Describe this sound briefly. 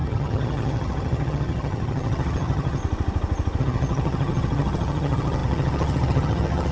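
Royal Enfield Himalayan's single-cylinder engine running at low speed through town.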